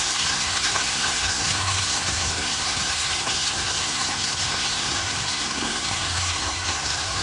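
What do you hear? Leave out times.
Marinated prawns shallow-frying in coconut oil in a steel pan over a low flame: a steady, continuous sizzle that eases a little as it goes on.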